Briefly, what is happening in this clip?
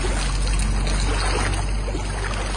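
Steady wash of water over a flooded, muddy yard, with a low rumble underneath.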